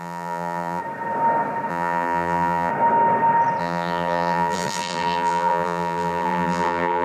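A steady high whine over a rushing drone that grows louder, like a distant engine passing. One sharp crack about five seconds in, from the catapult shooting at the cans.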